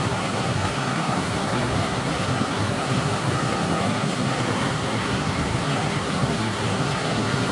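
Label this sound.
running water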